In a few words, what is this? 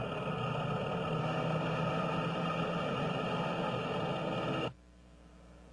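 steam locomotive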